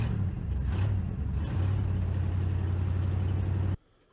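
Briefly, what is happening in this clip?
Cold start of a 1974 Ford F-350's 390 V8 after sitting for a couple of weeks: after some soft clicks in the cab.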